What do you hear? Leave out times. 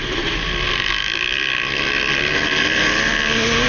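Kawasaki KX500's 500 cc single-cylinder two-stroke engine being ridden hard, revving up and down over and over, its pitch climbing and dropping many times, over a steady rushing noise.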